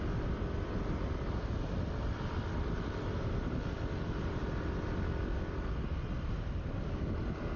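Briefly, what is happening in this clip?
Steady engine and road noise from a vehicle driving along, its engine note drifting up and down a little.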